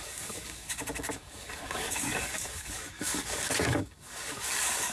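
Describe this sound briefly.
Light metal clicks and scrapes of a wrench being fitted to and worked against an engine oil drain plug from under the car, with rubbing and rustling of clothing. It comes and goes in small knocks.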